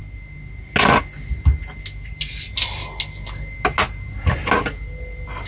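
A few sharp clicks and light taps, the loudest about a second in and another near four seconds: scissors snipping the braided hooklength and small tackle items being handled and set down on a wooden bench.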